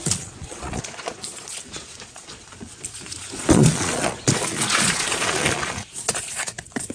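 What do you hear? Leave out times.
Hand bricklaying: mortar being worked onto old brickwork by hand and with a trowel, giving scattered knocks, clicks and scrapes.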